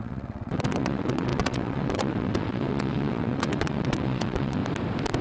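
Motorcycle riding on a loose gravel road. The engine runs steadily at first, then about half a second in it gets louder as the bike picks up speed, and wind noise and many sharp clicks of gravel crunching under the tyres and pinging off the bike fill the rest.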